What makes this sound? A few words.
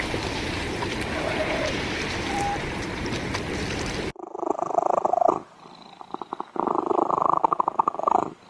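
cat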